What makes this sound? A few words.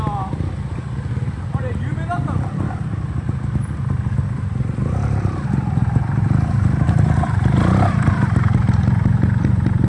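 motorcycle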